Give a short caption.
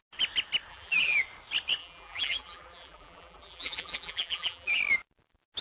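Recorded birdsong played on a loop.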